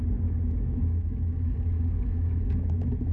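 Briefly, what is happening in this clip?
Steady low rumble of wind buffeting and road noise on a bicycle-mounted action camera while riding on asphalt, with a few light clicks.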